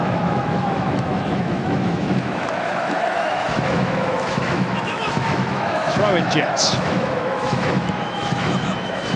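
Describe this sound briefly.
Football stadium crowd noise: many voices at an even, steady level, with fans chanting in recurring swells.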